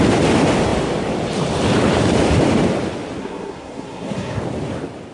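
Steady rain falling and splashing on wet ground, a even hiss that gradually fades away to nothing by the end.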